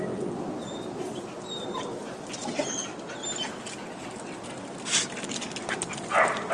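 A dog whimpering in short whines, once near the start and again a couple of times near the end.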